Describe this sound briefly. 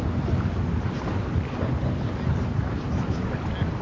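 Wind buffeting the microphone over open sea.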